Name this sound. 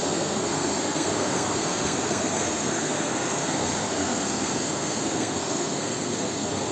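waterfall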